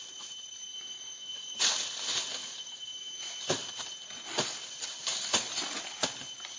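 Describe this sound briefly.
Dry, dead palm fronds rustling and crackling as a climber pushes through them high in the tree.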